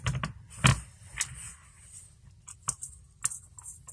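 Light clicks and taps of small hardware being handled and hand-threaded into a carbon-fibre drone frame plate: a handful of short, scattered ticks, the sharpest about a second in.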